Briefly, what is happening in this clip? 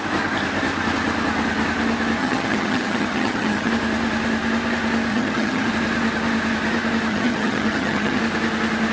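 A 1997 Suzuki TL1000S's 90-degree V-twin engine idling steadily through a Two Brothers Racing aftermarket exhaust.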